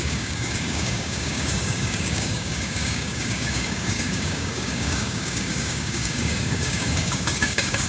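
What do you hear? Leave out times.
Freight train's tank cars and wagons rolling past close by at speed.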